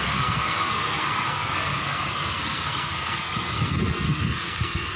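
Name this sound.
wind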